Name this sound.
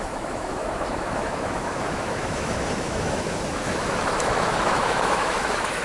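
ocean waves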